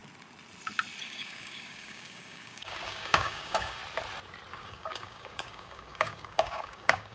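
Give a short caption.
Food sizzling in a frying pan while it is stirred.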